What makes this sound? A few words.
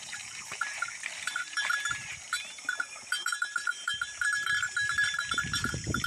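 animal bell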